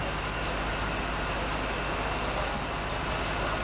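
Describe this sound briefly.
Steady, loud drone of a car ferry's machinery: a low rumble with a few constant whining tones above it, unchanging throughout.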